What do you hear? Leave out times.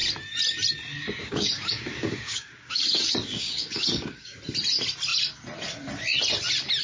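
Many small caged birds chirping and twittering, rapid high calls overlapping almost without a break.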